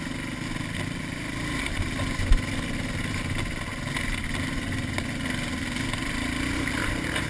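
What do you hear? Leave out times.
Suzuki DR350's single-cylinder four-stroke engine pulling under load as the dirt bike climbs a hill, growing steadily louder.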